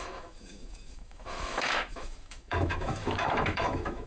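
Wooden knocks and scraping as a spindle blank is held in a benchtop shave horse and worked with a draw knife, roughing it down. A short scrape comes about two seconds in, then a longer stretch of scraping and knocking.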